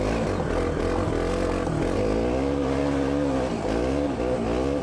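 Motorcycle engine running under changing throttle on a dirt trail, its note rising and falling again and again as the rider rolls on and off.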